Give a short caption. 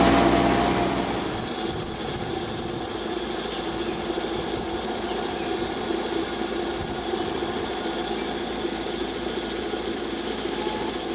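Engine of an aquatic weed-harvesting boat running steadily.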